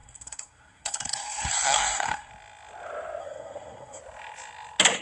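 Wooden door creaking open, with a few soft thuds, then a sharp click near the end.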